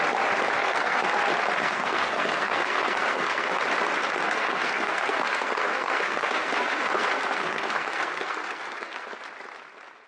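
Concert hall audience applauding, a dense steady clapping that fades out over the last few seconds.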